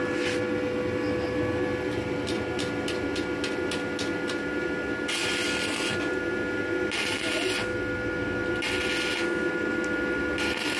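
Stick-welding arc from an inverter welding machine, first a few light ticks as the electrode is scratched to strike it, then the arc catching and burning in four short bursts of under a second each. This is the repaired machine being tested and now holding an arc; a steady faint high tone runs underneath.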